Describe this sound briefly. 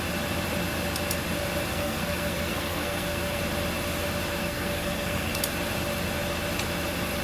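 Steady room tone.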